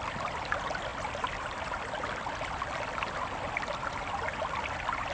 乾溪, Puli Township, Nantou County - Small streams
Stream sound, Small streams
Zoom H2n MS+ XY